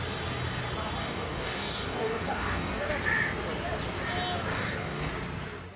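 Riverside ambience: crows cawing several times over a steady low engine hum, with indistinct distant voices.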